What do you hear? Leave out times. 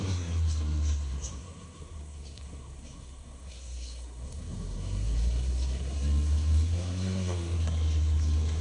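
Side-loader garbage truck's diesel engine running and revving up and back down several times.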